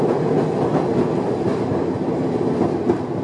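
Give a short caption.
A 1928 Milan-built 'Peter Witt' streetcar heard from inside while it runs along the track.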